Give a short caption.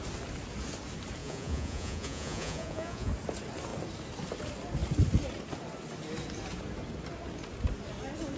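Busy pedestrian street ambience: passers-by talking indistinctly over a steady low rumble of wind on the microphone. A few short low thumps stand out.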